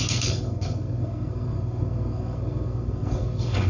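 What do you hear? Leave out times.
Gas stove burner being lit.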